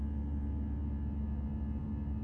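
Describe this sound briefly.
Cabin noise inside an Airbus A319-111 in its climb after takeoff: the steady drone of its CFM56-5B turbofan engines over a deep rumble, with several steady hum tones and a rush of air.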